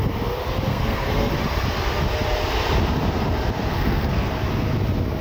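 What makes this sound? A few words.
jet engine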